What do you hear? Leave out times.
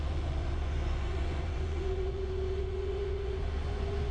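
Embraer ERJ-190AR's two GE CF34-10E turbofans running, a steady loud rumble and rushing hiss.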